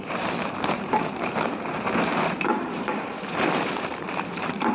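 Plastic poly mailer bag crinkling and rustling as it is handled, with irregular sharp crackles.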